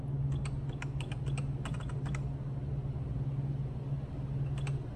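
Keys tapped on a keypad to clock in: a quick run of clicks for about two seconds, then a few more near the end, over a steady low hum.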